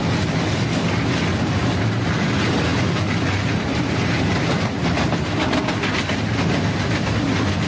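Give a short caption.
Miniature amusement-park ride train running along its small-gauge track, heard from on board: a steady, loud rattling of wheels on the rails that keeps up the whole way round.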